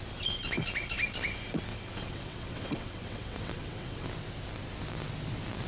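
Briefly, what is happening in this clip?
Scattered single thuds of kangaroos' feet striking the ground as they hop through the bush.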